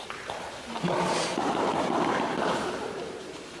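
Two people grappling on foam mats: clothing rustling and a scuffle of knees, hands and bare feet shifting and tapping on the mat, with many small clicks. It picks up about a second in and dies away near the end.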